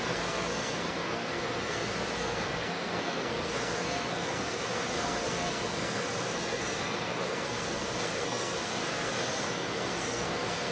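TEMU2000 Puyuma tilting electric train standing at the platform, its onboard equipment running with a steady hum and a faint high whine that comes and goes.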